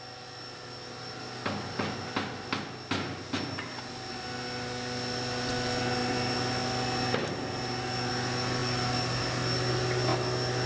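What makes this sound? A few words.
motorcycle engine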